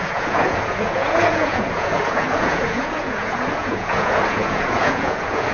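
Shallow water sloshing and splashing steadily as people wade through a flooded tunnel.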